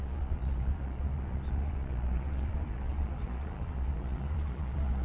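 Steady outdoor ambience of a city park: a continuous low rumble, with faint bird chirps now and then.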